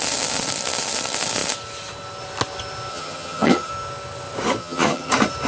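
MIG welding arc hissing and crackling for about two seconds on the steel rim of stacked car wheels, then cutting off. Then a sharp metal clank, followed by a run of light knocks and scrapes as the steel wheels are gripped and turned by hand.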